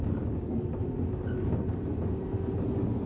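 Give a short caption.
JR East 113 series electric train running, heard inside motor car MoHa 113-1103: steady wheel-and-rail rumble, with a motor whine that rises slowly in pitch.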